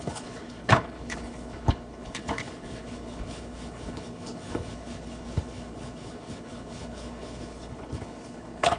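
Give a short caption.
Wooden rolling pin rolling out a round of samosa dough on a floured surface: a faint back-and-forth rubbing with a few light knocks.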